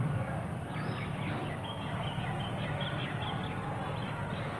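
Birds chirping in a quick series of short, high notes, over a steady low hum.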